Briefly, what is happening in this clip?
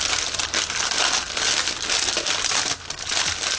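A thin clear plastic bag crinkles and rustles as hands handle it and pull it open.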